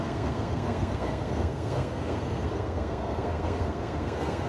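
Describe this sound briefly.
R32 subway train pulling out of the station and picking up speed along the platform: a steady, loud rumble of wheels on rail.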